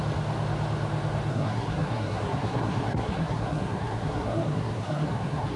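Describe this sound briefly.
A steady low engine hum, like an idling vehicle, with short sharp clicks now and then during the first two-thirds.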